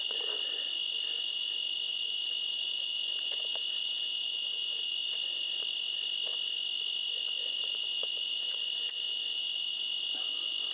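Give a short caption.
Steady chorus of night insects, a continuous high-pitched drone that does not change.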